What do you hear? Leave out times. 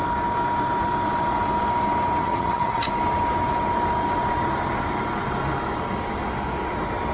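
A machine running steadily with a constant high whine over a broad hum.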